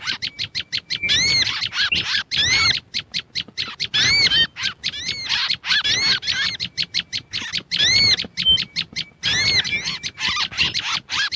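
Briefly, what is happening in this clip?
Bird-lure recording of small songbirds calling.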